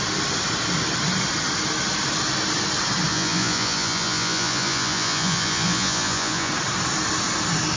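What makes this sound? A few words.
vacuum gripper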